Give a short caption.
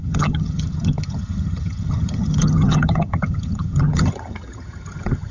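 Sea water sloshing and splashing around a phone in a waterproof case as it dips under the surface and out again, muffled by the case, with a steady low rumble and many sharp splashes or knocks.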